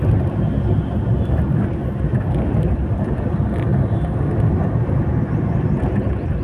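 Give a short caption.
Steady low rumble of road and wind noise from a moving vehicle, heard on board while driving along a highway.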